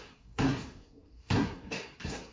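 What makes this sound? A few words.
knocking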